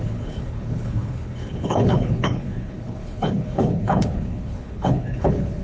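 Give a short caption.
Irregular clinks and knocks of metal parts handled by hand at the ram assembly of a Schwing Stetter SP-1807 concrete pump during a ram change.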